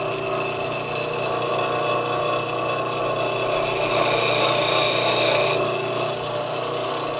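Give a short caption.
Bench grinder running with a steady hum while the edge of a lathe turning tool is ground freehand on the wheel.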